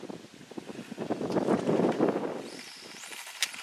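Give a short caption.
Radio-controlled pro mod car with a Velineon 3500kV brushless motor driving on asphalt: motor whine and tyre noise.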